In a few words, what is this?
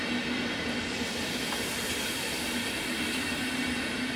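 train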